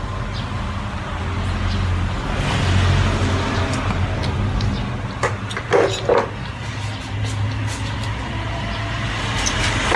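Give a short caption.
A metal fork clinking against a ceramic plate a few times.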